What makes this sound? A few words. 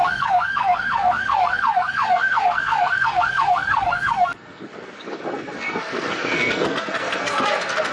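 siren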